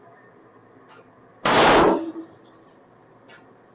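A single pistol shot from a SIG P226 Elite chambered in .40 S&W, firing a 180-grain Federal HST round, about one and a half seconds in, with a short ring-out after it.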